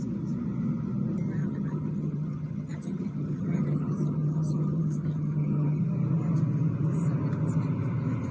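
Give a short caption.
Voices of a woman and a man arguing, heard from inside a patrol car, over a steady low rumble of the car's idling engine.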